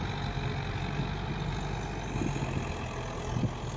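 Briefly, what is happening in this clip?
Mahindra Yuvo Tech+ 585 tractor's four-cylinder diesel engine running steadily under load, pulling a rotavator through flooded paddy mud.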